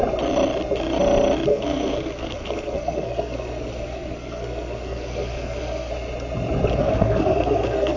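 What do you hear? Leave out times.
A scuba diver's breathing heard underwater.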